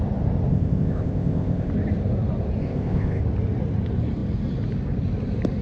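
Steady wind rumble on the microphone. Just before the end comes one sharp knock: a thrown pétanque boule (steel ball) landing on the gravel pitch.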